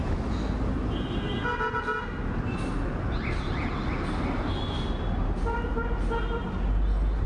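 Busy street traffic, with several short vehicle horn honks over continuous engine and road noise and a low rumble swelling near the end.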